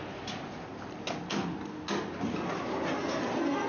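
A few sharp clicks and knocks, the loudest about a second and a half and two seconds in, then the elevator's sliding doors running open with a steady rumble.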